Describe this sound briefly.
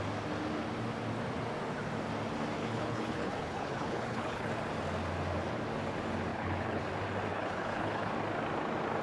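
A column of police vans and trucks driving past, engines running over tyre and road noise.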